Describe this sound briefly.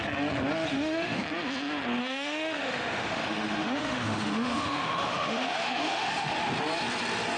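A turbocharged BMW E30 drift car's engine revving up and down over and over as it drifts, with tyres squealing and skidding.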